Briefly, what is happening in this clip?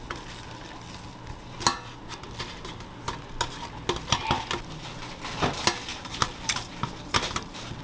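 Kitchen clatter of food preparation.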